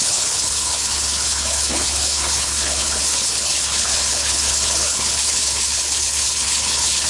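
Steady roar and hiss of gas burner flames under a karahi of boiling mutton broth, with a deep low hum running under it.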